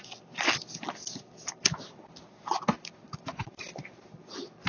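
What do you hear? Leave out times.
Trading cards and pack wrappers being handled: faint scattered rustles and small clicks.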